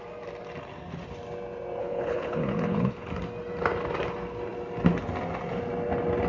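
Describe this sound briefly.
Electric hand mixer running steadily, its beaters churning a crumbly cake-and-frosting cake pop mixture in a plastic bowl, with a few short sharp knocks.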